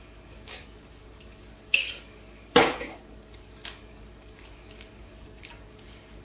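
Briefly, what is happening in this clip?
Clear tape being pulled from a desk tape dispenser and torn off, heard as a few sharp clicks and taps.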